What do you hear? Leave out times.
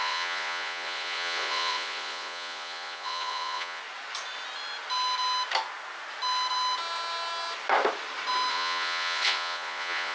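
Brushless RC boat ESC sounding its programming-menu beeps after being plugged back in.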